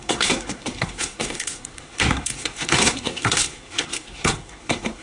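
Plastic casing of a Dell Inspiron Mini 10 netbook creaking, with irregular sharp clicks and snaps as its clips are pried apart by hand.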